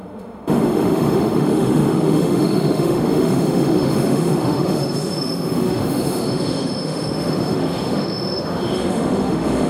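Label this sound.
train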